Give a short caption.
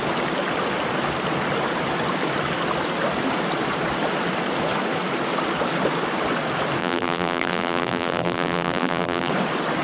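A shallow rocky stream running over and between boulders: a faint, steady wash of flowing water.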